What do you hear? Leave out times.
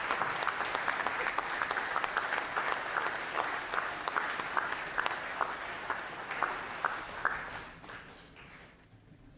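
Crowd applause.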